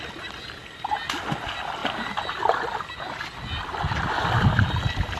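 Shallow muddy water sloshing and splashing as people wade through it and drag and scoop woven baskets through it, swelling louder with a deeper rumble around three and a half to four and a half seconds in.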